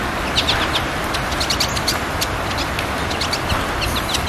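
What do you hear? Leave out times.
A flock of pine siskins twittering: many short chirps, one after another almost without pause, as the birds talk to each other incessantly.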